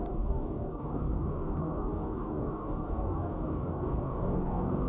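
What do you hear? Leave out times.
Muffled road and engine noise of a car driving, picked up inside the cabin by a windshield dashcam.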